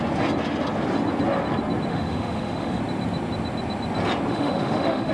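Steady loud mechanical noise with a faint, rapid, high-pitched beeping running through it.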